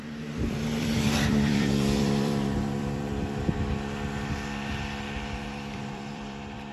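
Piaggio Zip scooter with a swapped-in 125cc Runner engine riding past and away at a steady engine note. It is loudest about one and a half seconds in, then slowly fades as it pulls away.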